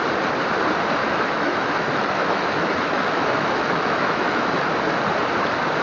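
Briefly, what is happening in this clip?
Mountain river water flowing in a steady, unbroken rush with no pauses or single splashes.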